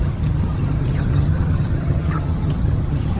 台大醉月湖, Da’an Dist., Taipei City - Next to the lake
The university campus at night, At the lake, Frogs chirping